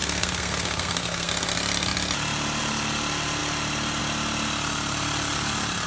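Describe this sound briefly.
Home-built remote-control snowblower running.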